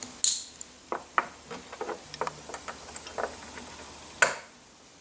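Light, irregular clicks and taps of small bearings and metal parts being handled and pushed into the actuator's end plates, with the sharpest click about four seconds in.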